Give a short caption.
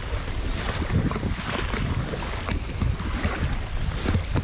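Rubber boots sloshing and splashing through ankle-deep water with each step, over the hiss of heavy rain on the water and wind rumbling on the microphone.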